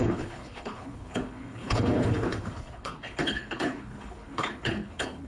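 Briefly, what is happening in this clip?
Two-stroke twin-cylinder snowmobile engine being pull-started by its recoil rope.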